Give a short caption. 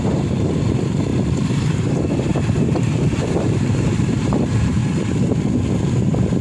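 Steady rumbling rush of a motorcycle ride: wind buffeting the microphone over the running motorcycle engine.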